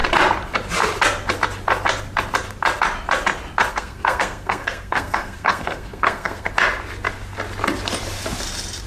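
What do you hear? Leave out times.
Hard plastic roof-rack fittings and small screws clicking and rattling as they are handled and fitted together, a rapid run of light clicks and knocks.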